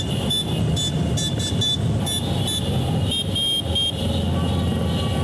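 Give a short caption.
Motorcycle engines running in a slow-moving parade, a steady low rumble.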